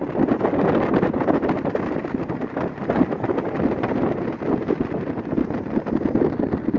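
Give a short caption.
Wind buffeting the microphone over the road noise of a moving car, a steady rushing with constant flutter.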